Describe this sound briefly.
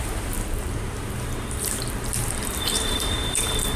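Wet clicking and squelching of fingers mixing rice with kadhi (yogurt curry) on a steel plate.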